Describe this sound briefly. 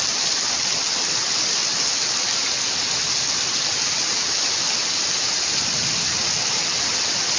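Heavy rain pouring down in a steady downpour, a dense even hiss.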